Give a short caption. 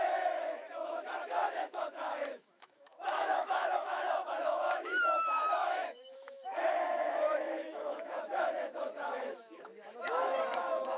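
A group of ultimate frisbee players chanting and shouting together in a victory huddle.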